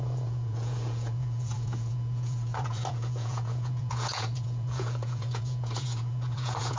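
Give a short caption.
A 2023 Leaf Ultimate Hockey box being unwrapped and opened by hand: scattered crinkles, clicks and scrapes from the shrink-wrap, the cardboard box and a clear plastic card case. A steady low hum runs underneath.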